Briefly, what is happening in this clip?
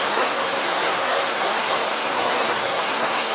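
River water pouring over a low boulder weir and churning into white water below it: a steady, unbroken rush.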